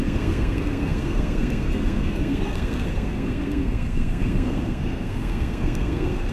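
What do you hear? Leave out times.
Steady wind noise on the microphone from the airflow of a tandem paraglider in flight, a loud rumble with no breaks.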